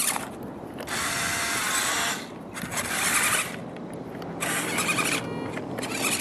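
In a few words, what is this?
RC car motor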